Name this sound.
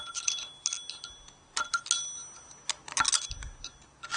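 tool on nut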